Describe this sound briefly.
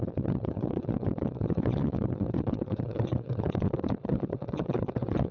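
Mountain bike descending rocky, loose-stone singletrack: a steady rush of tyre and wind noise, thick with rapid sharp knocks and rattles as the wheels run over stones.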